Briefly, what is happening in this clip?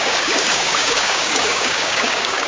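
Rushing mountain stream: whitewater pouring steadily over and between boulders in a continuous splashing rush.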